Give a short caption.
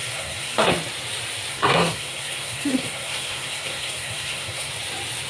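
Food sizzling in a frying pan on a gas stove, a steady even sizzle.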